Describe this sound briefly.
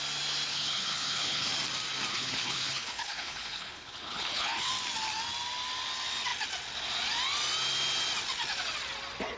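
Cordless string trimmer's electric motor whining steadily as it cuts weeds, its pitch wavering a little with the load, with a few sharp ticks from the line striking something.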